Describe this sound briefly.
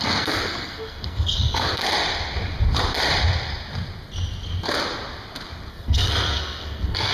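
Squash rally.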